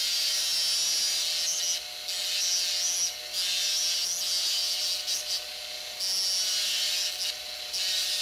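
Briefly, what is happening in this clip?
Dental straight handpiece spinning a thin separating disc that grinds against a gold three-unit bridge: a steady motor whine under a hissing scrape, with many brief breaks. The disc is cutting away excess gold left from the sprue on the pontic to restore normal contour.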